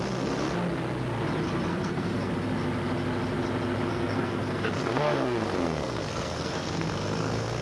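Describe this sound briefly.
Race pickup truck's engine heard from inside its cab.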